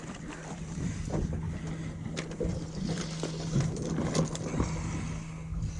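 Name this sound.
boat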